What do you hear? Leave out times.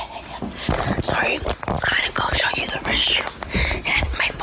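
Children whispering to each other.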